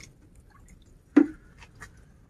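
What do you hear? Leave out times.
Soft rustling and crackling of pots and plastic sheeting being handled among small potted succulents.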